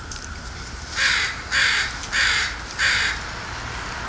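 A bird giving four loud calls in a row, evenly spaced, starting about a second in.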